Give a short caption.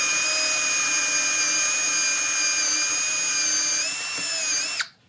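Electric drill boring holes into a clamped pine board: four runs of steady motor whine.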